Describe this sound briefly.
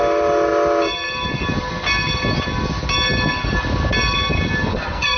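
Steam locomotive #90's whistle sounds the grade-crossing signal, a chord of several notes: two long blasts, a short toot and a final long blast.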